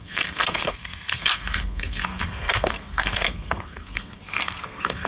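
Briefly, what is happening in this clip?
Thick Dove shea butter soap lather squished and squeezed by wet hands, crackling and popping as its bubbles burst.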